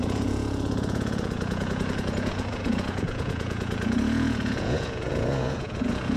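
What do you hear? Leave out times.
KTM 250 EXC dirt bike engine revving up and down in short bursts of throttle, pulling at low speed over a rocky trail.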